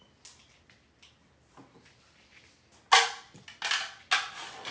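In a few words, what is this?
handling noise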